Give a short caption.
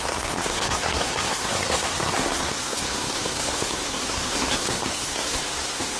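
Steady rain falling, quiet, with many small drop ticks over an even hiss.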